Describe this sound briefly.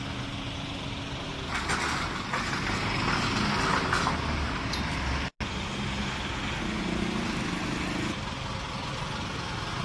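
Steady road-traffic and engine noise.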